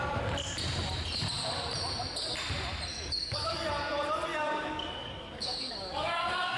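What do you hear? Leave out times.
Live game sound of a basketball game in a sports hall: the ball bouncing on the wooden court, short high sneaker squeaks and players' voices calling out, all echoing in the large hall.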